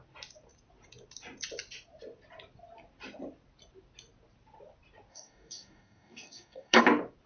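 Small, quiet clicks and ticks of a screwdriver and the small metal parts of a baitcasting reel's handle knob being unscrewed and handled, with one louder brief noise near the end.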